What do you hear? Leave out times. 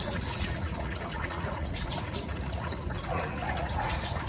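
Chickens foraging in dirt and dry leaf litter: faint, scattered scratching and pecking ticks over a low outdoor hum.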